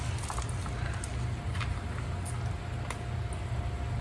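A cat lapping pet milk from a bowl: a few faint, scattered licking clicks over a steady low rumble.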